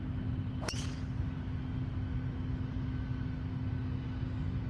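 A golf driver striking the ball off the tee: one sharp crack about a second in. Under it a steady low rumble with a constant hum.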